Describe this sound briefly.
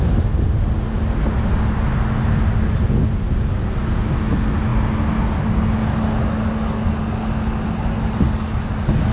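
Wind buffeting a GoPro action camera's microphone during a bicycle ride, over steady road and traffic noise and a low hum.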